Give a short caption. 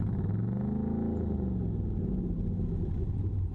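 LS-swapped V8 in a vintage car on an autocross run, revving up and easing off several times over a steady low rumble.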